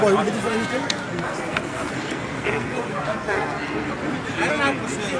Broadway, New York, NY, USA - Street Vendors at Canal Street
Sound of various street vendors and clients in Canal Street, NY.
United States, 16 May 2021, 13:30